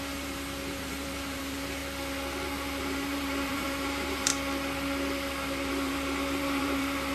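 Small DC motor of a homemade table fan running on a 12-volt adapter, spinning its plastic blade and driving the oscillation gearbox: a steady hum. One faint click about four and a half seconds in.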